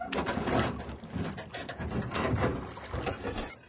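Oars or paddles of a small rowboat knocking and creaking as it is rowed, with a short high squeak a little past three seconds in.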